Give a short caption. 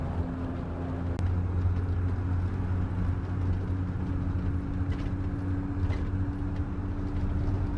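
Motorhome engine and road noise heard from inside the cab while driving, a heavy low rumble under a steady engine note.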